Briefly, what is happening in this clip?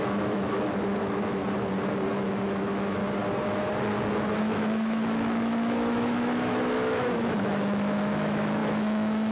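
Race car engine heard from inside the stripped, roll-caged cabin, running hard through a lap. Its note climbs slowly on long pulls, and several times it drops sharply and quickly climbs back as the car slows and picks up again.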